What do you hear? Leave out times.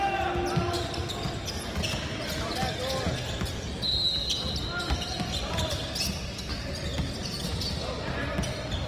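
Live basketball in a gym: a ball bouncing on the hardwood floor, sneakers squeaking and players' and onlookers' voices echoing in the hall.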